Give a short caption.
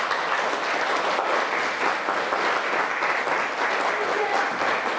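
Theatre audience applauding.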